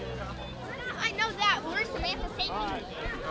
Soundscapes > Urban
Outside ChristmasCrowd December 5 2025
Recorded in a small town in southern Illinois on Friday December 5 2025. The soundscape is a gathering of people excited to attend the official Lighting of the Christmas Tree. A variety of voices are heard, and the overall feeling is happiness and anticipation. Marantz PMD 661 Deity SMic 2-S microphone
Christmas, Field-Recording, Holiday, People-gathering